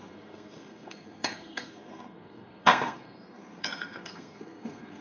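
Steel spoon clinking against a mug and small plastic bowls as instant coffee and sugar are spooned in: five or so short knocks, the loudest about three seconds in.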